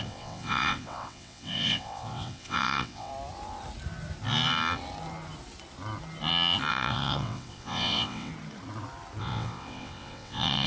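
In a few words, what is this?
wildebeest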